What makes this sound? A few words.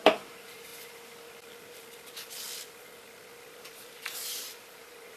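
yarn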